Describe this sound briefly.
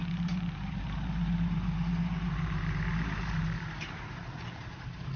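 Kobelco SK140 excavator's diesel engine running under load, its note swelling and easing as the machine works.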